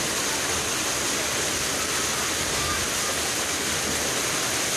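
Water pouring over a concrete step of a fish ladder and splashing into the pool below: a steady, unbroken rush.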